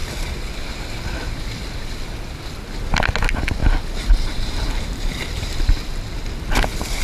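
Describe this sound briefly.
Sea water sloshing and splashing against a boat's side.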